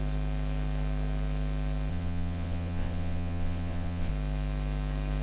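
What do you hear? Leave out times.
Steady electrical mains hum, a low buzzing drone from the sound system.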